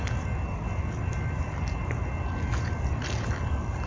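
Low, steady rumble of an approaching Norfolk Southern freight train's GE diesel locomotives (Dash 9s and an ES44), still some way off, with faint steady high tones above it.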